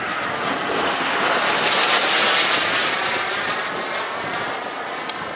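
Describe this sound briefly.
Turbine engine of a radio-controlled model F-16 jet making a pass.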